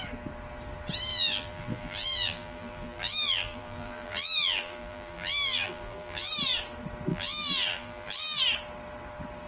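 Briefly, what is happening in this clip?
Very young kittens meowing.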